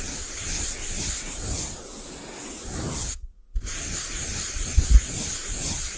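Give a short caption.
Close-miked scratchy rubbing as the tip of a thin stick works over a small object held in the palm, ASMR-style.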